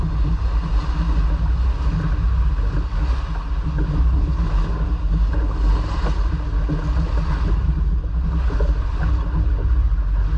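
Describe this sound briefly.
Steady rush of wind buffeting the microphone and water washing along the hull of a sailboat under way.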